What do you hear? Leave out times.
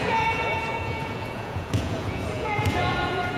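Indoor basketball game: the ball bouncing on the wooden court, many short high squeaks from shoes on the floor, and players' voices, all echoing in a large sports hall.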